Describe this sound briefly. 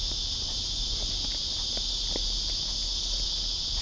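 A steady, high-pitched insect chorus, a continuous shrill buzz, with a low steady rumble underneath and a few faint clicks.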